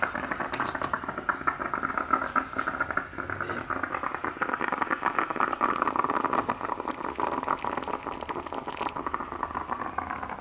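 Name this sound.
moka pot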